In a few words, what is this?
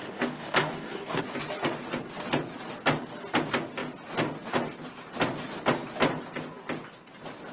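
rattling windows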